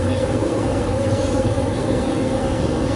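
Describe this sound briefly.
Steady outdoor background hum with faint, short high chirps scattered through it.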